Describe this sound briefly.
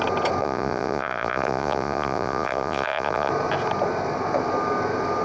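Open lift basket moving through a rock shaft on its cable.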